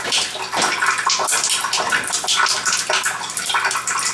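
Water running from a countertop water ionizer's outlets and splashing unevenly into a kitchen sink.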